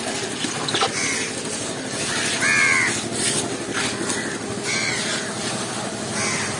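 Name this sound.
crow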